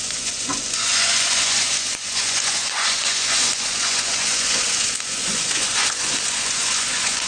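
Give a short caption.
Sliced ham sizzling in a nonstick frying pan while wooden chopsticks stir it.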